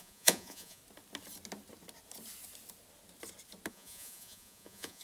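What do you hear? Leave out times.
Irregular clicks and knocks of hard plastic being handled as a replacement tumble-dryer drain pump is pushed and clipped into its plastic pump housing.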